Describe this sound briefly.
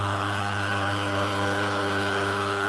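Portable thermal fogger's pulse-jet engine running with a loud, steady drone while it blows out insecticide fog.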